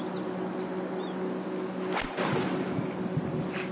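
Golf iron striking the ball on a fairway approach shot: one sharp, crisp click a little over two seconds in, over a quiet outdoor background with faint bird chirps in the first second.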